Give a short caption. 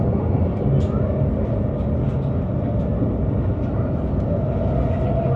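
Electric commuter train running at speed, heard from inside the carriage: a steady hum from the motors and wheels on the rails, with tones that drift a little in pitch as the train's speed changes.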